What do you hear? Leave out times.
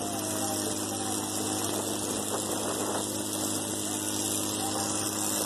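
A fishing boat's engine running steadily under way, a constant low hum with wind and water rushing past.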